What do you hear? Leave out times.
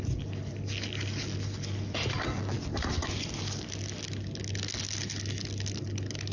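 Small clicks and taps of watchmaker's tools on tiny metal parts as the case clamp screws are taken out and the movement is handled.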